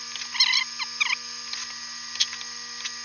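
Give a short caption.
Wooden spring clothespins being clipped one after another onto the edge of a wooden model bridge truss as glue clamps.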